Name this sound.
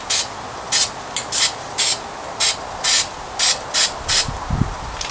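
spray paint can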